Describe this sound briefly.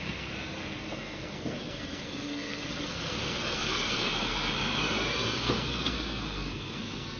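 Garbage truck running close by, its engine steady and low, with a few brief sharp sounds along the way.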